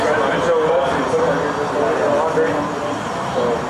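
Indistinct, muffled conversation between people talking a little way off, over a steady background noise.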